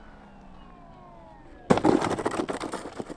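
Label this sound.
RC airplane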